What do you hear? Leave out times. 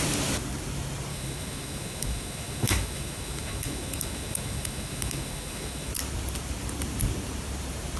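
Steel lock pick clicking and scraping against the pin stack of a brass Guard padlock held under tension: many irregular sharp clicks, some in quick clusters, with a few brief rasps.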